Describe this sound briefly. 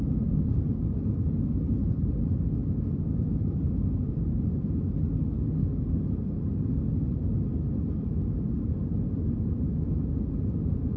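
Steady rumble of the CFM56 turbofan engines and airflow heard inside the cabin of an Airbus A321-211, with a faint steady whine above it.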